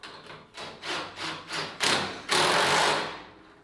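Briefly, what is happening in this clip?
Cordless drill driving in a bolt.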